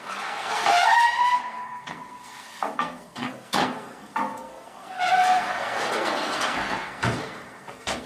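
Metal roasting tray being pulled from a gas oven and set on the stovetop grate: a squeal about half a second in, then clicks, scraping and several clanks near the end.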